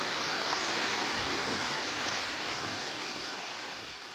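Fast-flowing floodwater rushing steadily, a continuous noise that fades away over the last second.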